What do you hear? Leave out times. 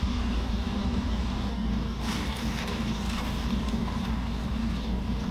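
Steady low mechanical hum of commercial kitchen equipment running, with a few brief clicks and rustles from macaroni being poured and cooked.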